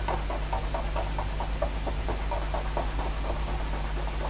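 Cotton swab scrubbing the BGA solder pads clean before reballing, faint quick rubbing strokes about five a second that thin out near the end, over a low steady hum.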